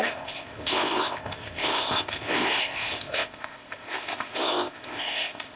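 A person slurping noodles from a bowl in a series of short, noisy slurps about a second apart.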